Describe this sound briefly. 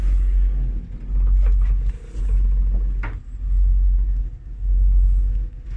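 Cabin wardrobe door clicking open.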